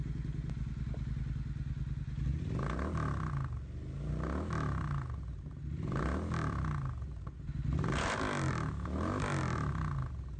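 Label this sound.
motorcycle engine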